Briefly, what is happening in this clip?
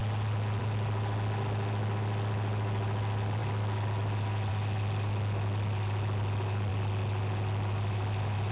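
Scooter engine running at a steady cruising speed, heard from on board: a loud, constant low drone that does not change.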